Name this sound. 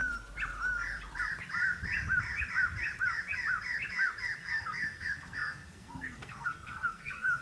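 bird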